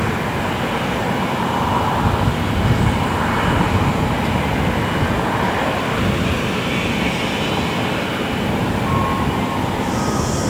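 Steady low rumble of heavy machinery and vehicle engines on a construction site, with a few short high beeps from a reversing alarm near the end.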